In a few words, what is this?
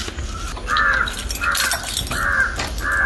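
crow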